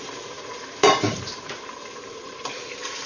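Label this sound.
sizzling pot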